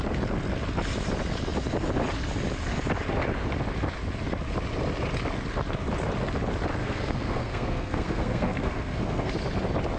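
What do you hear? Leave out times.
Steady wind rush on the microphone of a camera riding a mountain bike at race pace, with scattered knocks and rattles from the bike over rough trail.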